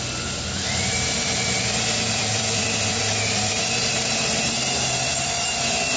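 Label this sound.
drill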